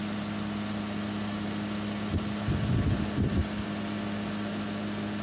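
Automatic transmission fluid exchange machine running with a steady hum while it pumps old ATF out of the transmission and new fluid in, in equal exchange. A few dull low thumps about halfway through.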